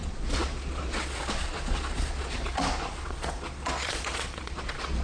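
Close-up chewing of a mouthful of veggie-patty sub sandwich: soft, wet mouth sounds, with two sharper clicks about two and a half and three and a half seconds in.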